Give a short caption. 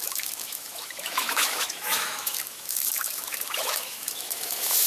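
Shallow water splashing and trickling in irregular bouts, stirred up by a snorkeler swimming through a flooded channel.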